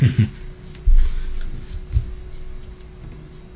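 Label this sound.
room noise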